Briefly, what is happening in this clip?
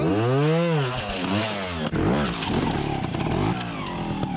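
Beta trials motorcycle engine ticking over at low revs as the bike climbs over boulders, blipped into short sharp revs several times.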